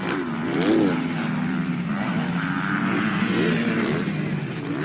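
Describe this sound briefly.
Several motocross motorcycle engines revving and changing pitch as riders accelerate past on a dirt track, their notes overlapping, with sharp rising-and-falling revs a couple of times.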